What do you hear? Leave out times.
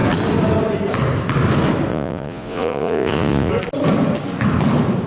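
Live sound of an indoor basketball game in a gymnasium: a basketball bouncing on the court floor with other short knocks, under players' and onlookers' indistinct voices and calls.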